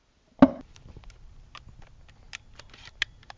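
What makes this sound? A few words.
shotgun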